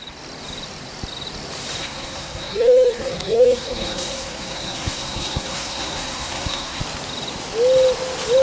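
Night forest ambience fading in: an owl hooting in two pairs of hoots, about five seconds apart, over a faint high cricket chirp repeating steadily.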